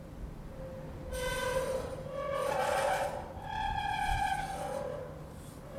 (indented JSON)
{
  "title": "Arbesbach, Arbesbach, Österreich - All along the watchtower",
  "date": "2017-07-02 18:19:00",
  "description": "A metal flag that sits on an old watchtower and mourns with the wind since forever.",
  "latitude": "48.49",
  "longitude": "14.96",
  "altitude": "894",
  "timezone": "Europe/Vienna"
}